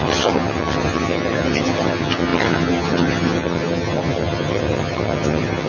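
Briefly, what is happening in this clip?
Steady rush of a shallow stream flowing over rocks.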